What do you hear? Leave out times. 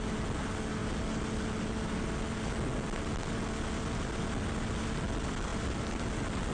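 Yamaha FZ-09's three-cylinder engine pulling steadily at highway speed, its note holding or climbing slowly as the throttle is held, with a few short dips. Heavy wind rush on the microphone sounds over it.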